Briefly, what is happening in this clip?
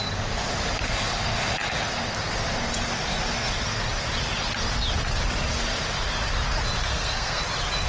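Open-air ambience.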